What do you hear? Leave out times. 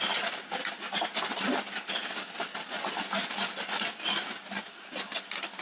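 Thick coconut fish-curry gravy boiling in a clay pot.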